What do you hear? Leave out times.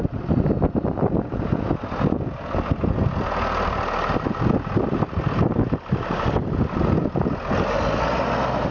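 2007 John Deere 6603 tractor's diesel engine running as the tractor drives and turns.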